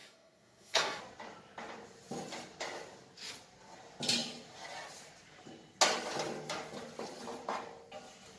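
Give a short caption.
Sheet-steel cable tray clanking and knocking as it is handled and fitted overhead: a dozen or so irregular metallic strikes, some ringing briefly.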